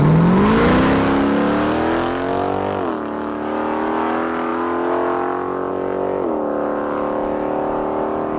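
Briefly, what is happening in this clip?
Drag-racing Ford Cortina Mk1's engine launching hard and accelerating, the revs climbing and dropping back at each upshift.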